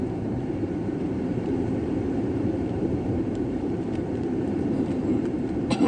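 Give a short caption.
Steady engine and tyre noise of a car driving along a paved road, heard from inside the cabin.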